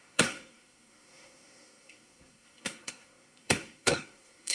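A raw egg knocked against the rim of a glass mixing bowl about seven times, sharp separate taps: one about half a second in, then a quicker run from about three seconds in, as a one-handed crack is tried.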